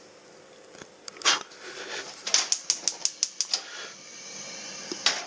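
Gas stove burner's igniter clicking rapidly, about six clicks a second for about a second, until the burner lights. Metal knocks as an old kettle is handled and set down on the burner grate.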